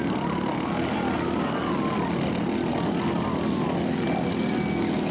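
Racing boats' underbone motorcycle engines running hard at speed: a loud, steady engine drone from more than one boat, with short rises and falls in pitch layered over it.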